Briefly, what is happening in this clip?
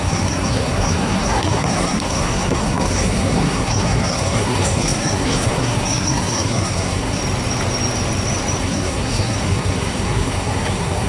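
Subaru Impreza WRX STi's turbocharged flat-four boxer engine idling steadily with the hood open.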